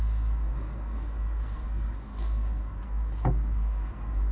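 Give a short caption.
Rustling of dry fallen leaves as someone walks through them dragging a branch, over a steady low rumble.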